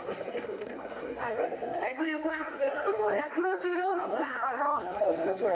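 Several people talking over one another in a small group: overlapping chatter, with no single clear voice.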